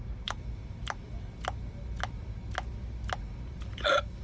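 Soft clicks at an even pace, a little under two a second, then a short, louder hum of a woman's voice near the end.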